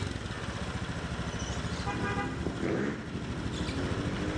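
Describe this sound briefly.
Small motor scooter engine idling steadily.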